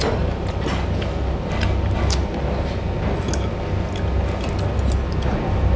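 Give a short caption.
Chewing a crunchy side salad up close, with scattered small crunches and clicks.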